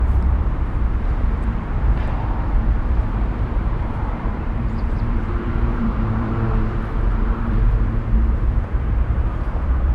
Sonnenallee, Neukölln, Berlin - abandoned factory
walk and ambience in an abandoned factory. this building is relatively new, according to a worker i've spoken too, but is in the process of beeing dismantled for the A100 motorway.
(Sony PCM D50, DPA4060)